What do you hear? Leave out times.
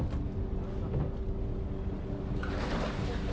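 Steady engine drone on a working boat, with wind on the microphone.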